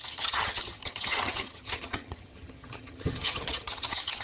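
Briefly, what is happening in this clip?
Foil trading-card pack wrappers crinkling and tearing as they are opened by hand, in bursts with short pauses between packs.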